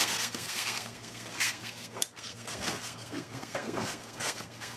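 Nylon tent fabric rustling and crumpling as it is stuffed by hand into a compression sack, with scattered knocks and brushes as gear is handled into a backpack.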